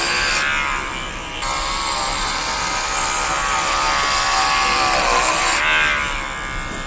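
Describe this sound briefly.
Electric pet hair clipper buzzing steadily as it shears a small dog's long white coat. Its level steps down and back up a few times as it works through the fur.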